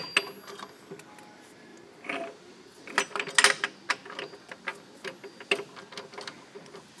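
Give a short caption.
Steel gears and shafts being handled and slid into place in an engine lathe headstock gearbox: scattered metallic clinks and knocks.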